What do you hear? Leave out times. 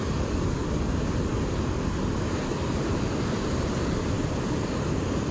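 Steady rush of surf breaking over a rocky reef, with wind blowing on the microphone.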